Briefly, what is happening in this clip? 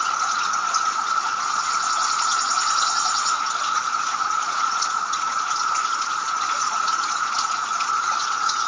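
Two-tier garden fountain running steadily, water spilling from the upper bowl and splashing into the basin below.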